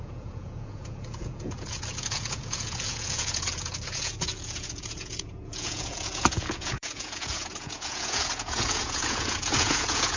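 Sprinter van's engine running, heard from inside the cab, with scattered clicks and rustling and one sharp click about six seconds in.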